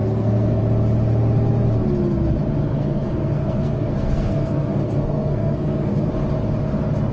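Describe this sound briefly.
Mercedes-Benz Citaro O530G articulated bus with a Euro 3 diesel engine and Voith DIWA 3 automatic gearbox, heard from on board while driving.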